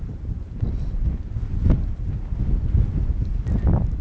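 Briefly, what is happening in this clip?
Wind buffeting the microphone as a steady low rumble, with a few knocks.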